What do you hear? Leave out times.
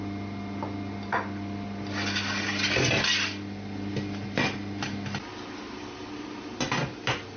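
Kitchen knife slicing sausages on a wooden cutting board.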